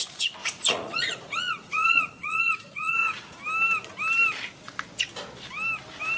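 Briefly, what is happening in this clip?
Infant long-tailed macaque crying.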